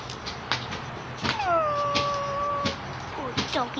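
A dog howling: one long call that slides down and then holds steady for about a second, followed near the end by a few short rising whimpers.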